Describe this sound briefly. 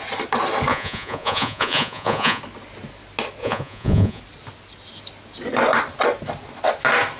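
Small plastic toy pieces being handled: sharp clicks and knocks as they are opened, snapped and set down on a tabletop.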